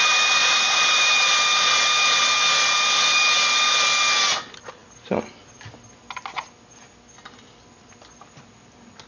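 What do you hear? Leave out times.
Electric drill spinning an intake/exhaust valve against its seat in a Mazda BP cylinder head with coarse abrasive lapping compound: a steady motor whine over a gritty grinding hiss. The grittiness dying away as the seat is cut smooth shows the lapping is nearly done.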